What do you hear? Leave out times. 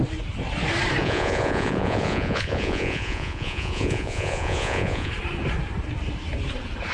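Wind rushing over the microphone of a moving electric bike, with city traffic and a few short rising whines.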